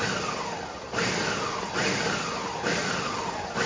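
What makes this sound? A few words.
blender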